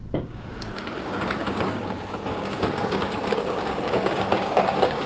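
Model railway electric locomotive (DB class 111) running along the track: a steady running noise of motor and wheels on rail with rapid light clicking, growing a little louder as it passes close.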